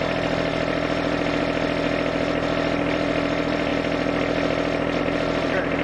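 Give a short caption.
John Deere 1025R compact tractor's three-cylinder diesel engine running steadily.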